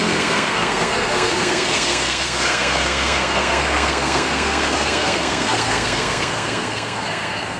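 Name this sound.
jet engine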